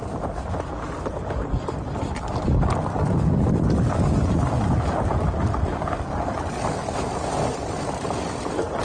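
Surly Ice Cream Truck fat bike rolling along a sandy, leaf-covered dirt trail, its wide tyres crunching over the ground, with wind buffeting the microphone. The wind rumble swells loudest about two and a half to four seconds in.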